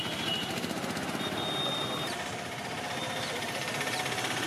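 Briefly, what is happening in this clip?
A small engine running steadily close by, with a fast, even pulsing beat, amid roadside traffic noise.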